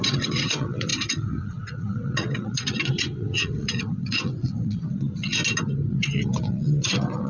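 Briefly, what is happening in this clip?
Steel rod knocking against a truck wheel hub's check nut: about a dozen sharp, irregular metallic clinks over a low background hum.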